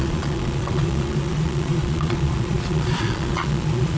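A few faint clicks and taps of a plastic stylus on a Huion H420 graphics tablet, one with a brief scratch about three seconds in, over a steady low hum.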